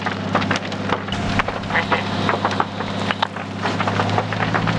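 Burning wood-framed garage crackling and popping with many irregular sharp cracks, over a steady low engine hum.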